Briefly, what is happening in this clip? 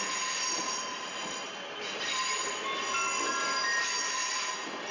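Passenger multiple-unit train running slowly into the platform, its wheels squealing in several high, shifting tones over a running rumble.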